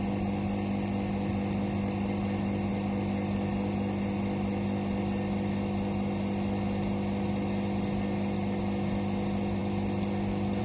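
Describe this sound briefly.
Vacuum pump running with a steady hum, evacuating the sealed mixing chamber of a lab sigma kneader as the vacuum builds.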